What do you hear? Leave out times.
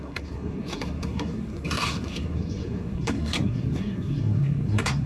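Stainless steel plates, bowls and a spoon clinking and clattering now and then as they are handled and set down.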